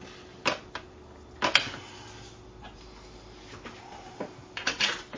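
Steel rotisserie spit and its forks clinking and tapping on a metal sheet pan while the spit is worked through a roast: a few sharp metallic knocks, with a quick cluster near the end.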